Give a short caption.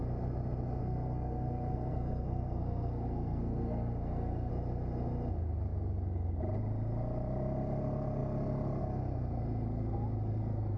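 ATV engine running under way.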